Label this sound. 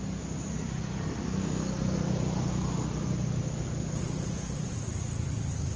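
traffic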